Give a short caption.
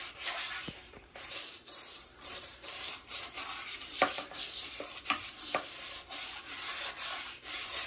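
Toilet brush scrubbing the inside of a porcelain toilet bowl, its bristles rubbing and swishing through foamy water in quick repeated strokes, at rust stains that the foam cleaner did not lift.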